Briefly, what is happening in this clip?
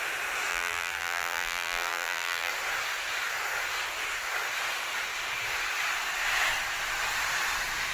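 Steady hiss of a fine shower spray of water falling on broad, leafy garden plants.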